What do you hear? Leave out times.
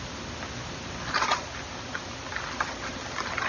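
Plastic wrapper of an Oreo cookie package crinkling as it is handled.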